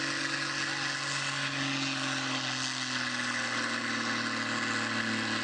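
Tractor diesel engine running hard at high revs under heavy load during a pull, a steady loud drone whose pitch sags slightly over the last few seconds.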